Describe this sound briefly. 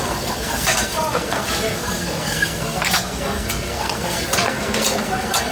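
Mixed vegetables sizzling on a teppanyaki flat-top griddle, with metal spatulas scraping and clacking against the steel plate as they are tossed. The sizzle is steady and the clacks come irregularly throughout.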